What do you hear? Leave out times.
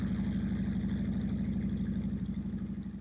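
Motorcycle engine starting.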